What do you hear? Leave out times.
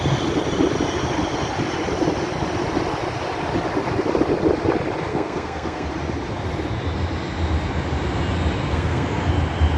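Tram running on street track.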